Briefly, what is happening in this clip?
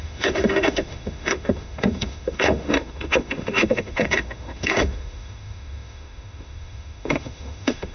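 Hands working wiring and plastic trim under a pickup's dashboard.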